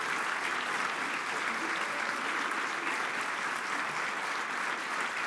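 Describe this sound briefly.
Audience applauding.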